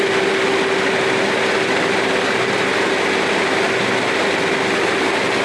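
Steady background hiss with a constant mid-pitched hum tone and a fainter low hum underneath, unchanging throughout: room noise such as a running fan or air conditioner.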